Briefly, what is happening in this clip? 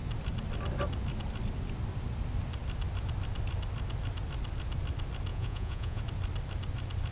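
A fast, even, high-pitched ticking that runs in long stretches with short breaks, over a steady low rumble.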